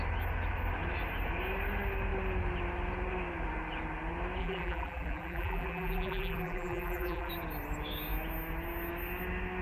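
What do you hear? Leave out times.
DR1A diesel multiple unit running away along the track, its diesel drone wavering in pitch and slowly fading, over a steady low rumble.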